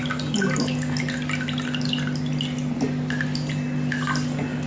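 Soy sauce glugging out of an upturned bottle into a stainless-steel pot of sugared water: a continuous run of quick, bubbly plops and drips. A steady low hum sits underneath.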